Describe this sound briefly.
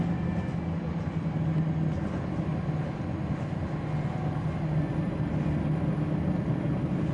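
Cummins ISL9 diesel engine of a NABI 416.15 transit bus running, heard from the rear seats inside the bus, its note steady with small shifts in pitch.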